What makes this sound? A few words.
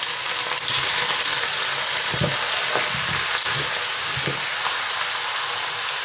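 deep frying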